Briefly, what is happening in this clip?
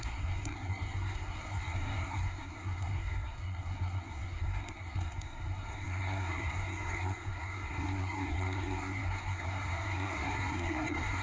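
Mountain bike riding on pavement: knobby tyre rolling noise with heavy wind rumble on the camera microphone, and a hum that slowly rises and falls in pitch with speed.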